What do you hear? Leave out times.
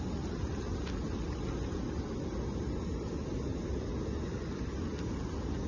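Steady rushing roar of Victoria Falls and its drifting spray, with wind rumbling on the phone's microphone.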